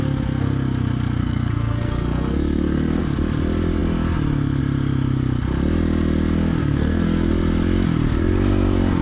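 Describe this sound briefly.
Dirt bike engine running under way, its pitch rising and falling again and again as the throttle opens and closes.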